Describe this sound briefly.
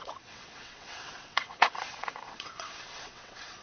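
Light clicks and short metallic clinks with brief ringing tones, scattered.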